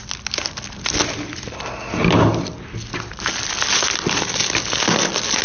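Plastic bubble-mailer packaging crinkling and rustling as it is cut open with scissors and pulled apart by gloved hands, with a louder crunch about two seconds in.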